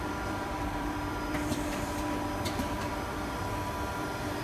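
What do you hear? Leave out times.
Coffee capsule filling and sealing machine running: a steady mechanical hum with a held tone, and light, irregular clicks from its moving parts.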